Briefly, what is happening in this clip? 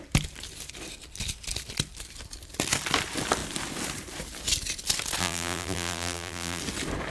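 Hands crumbling and squeezing gritty gym chalk.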